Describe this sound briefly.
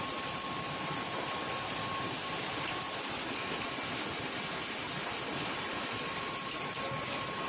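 Motorized pesticide sprayer running steadily.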